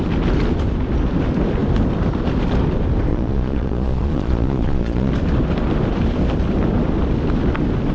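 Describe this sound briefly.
Wind buffeting the microphone of a moving camera, a steady low rumble, with scattered knocks and rattles from travelling over a rough forest trail.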